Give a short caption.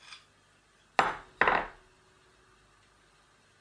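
Metal spoon clinking and scraping against a stainless steel mixing bowl as cream cheese is scraped off it: a few light clinks.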